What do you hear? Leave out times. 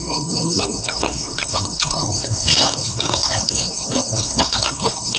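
Close-miked eating of crispy fried chicken feet: biting, crunching and chewing.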